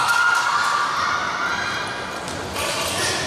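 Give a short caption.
Basketball game on a wooden gym court: the ball bouncing and players' shoes knocking and squeaking on the floor, with voices calling, all echoing in the large hall.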